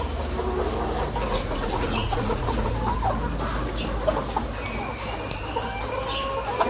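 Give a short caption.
A house full of caged brown laying hens clucking and calling, many birds at once, over a steady low hum.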